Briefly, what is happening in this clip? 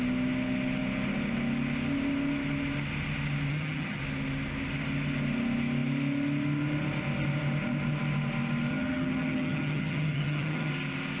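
Car engine at speed on a circuit, heard from on board, its note climbing and falling over and over as the car accelerates and the driver shifts or lifts, over a steady rush of wind and road noise.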